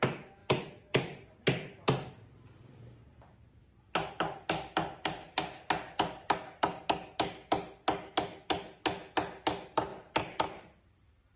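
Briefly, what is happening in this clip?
Wooden subwoofer cabinet panels being nailed together: runs of sharp, evenly spaced strikes on the wood. A short, quicker run comes first.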